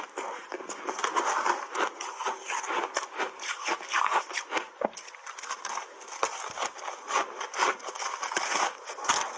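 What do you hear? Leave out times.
Close-up crunching and chewing of a frozen ice cake, a dense continuous run of crisp crackles and crunches as the ice breaks between the teeth.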